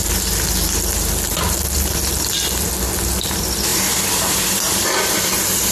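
Spice-coated potato cubes sizzling as they fry in hot oil in a metal kadai, with a metal ladle scraping and clinking against the pan now and then as they are stirred and scooped, the strongest scrapes near the end.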